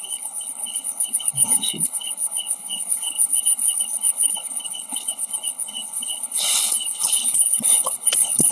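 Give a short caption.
Crickets and other insects calling steadily at night.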